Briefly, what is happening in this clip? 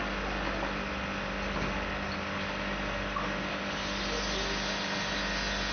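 Steady electrical hum with an even hiss from running aquarium equipment.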